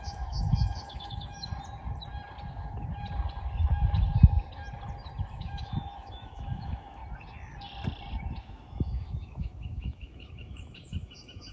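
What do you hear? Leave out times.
Songbirds chirping and singing around the river.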